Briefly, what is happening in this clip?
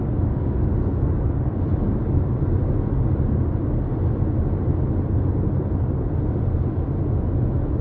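Steady low road and engine rumble of a 2022 Jeep Compass Latitude being driven, with its 2.4-litre four-cylinder, heard from inside the cabin.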